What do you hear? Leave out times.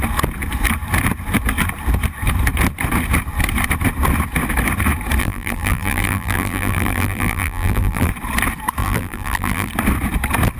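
Water rushing and spraying under a planing wakeboard and wind buffeting the microphone of a board-mounted GoPro in its waterproof housing: a loud, dense rush, heavy in the low end and choppy.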